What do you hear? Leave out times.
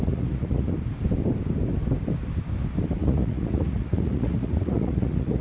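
Steady low rumble of wind noise buffeting the microphone, fluttering unevenly throughout.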